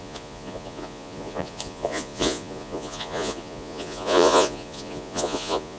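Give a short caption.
Close-miked chewing and wet mouth sounds of someone eating soft, creamy mille-crêpe cake, with irregular clicks and smacks.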